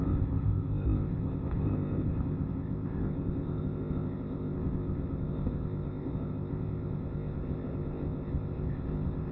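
Airliner's jet engines at takeoff thrust, heard from inside the passenger cabin as the plane lifts off the runway and climbs: a loud, steady, deep rumble.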